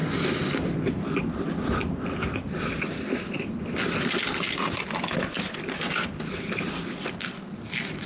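Chewing a mouthful of double Big Mac, with irregular wet mouth clicks and soft crunches.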